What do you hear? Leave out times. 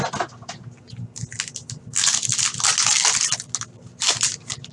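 Crinkling and tearing of plastic wrap and foil card packs as a sealed hobby box of hockey cards is opened by hand, in irregular bursts, with a faint steady hum underneath.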